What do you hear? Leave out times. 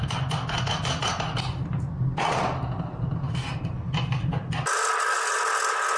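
Small metal parts clicking and rattling as a bearing and washers are fitted by hand onto a scooter's front rocker-arm axle.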